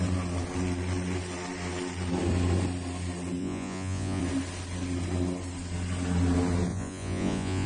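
Pressure washer running, its pump humming steadily under the hiss of the water jet spraying into the wheel arch and tyre.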